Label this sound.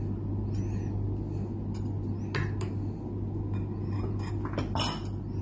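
spoon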